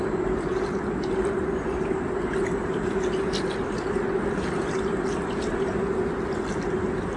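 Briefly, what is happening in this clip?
River water lapping at the bank: a steady low wash with faint small splashes and ticks scattered through it.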